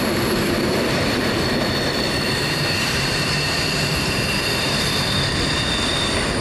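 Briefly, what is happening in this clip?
Covered grain hopper cars rolling around a curve, their wheels squealing against the rail in shifting high tones that come and go, over a steady rumble of wheels on track.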